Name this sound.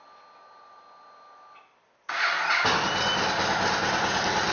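motorcycle engine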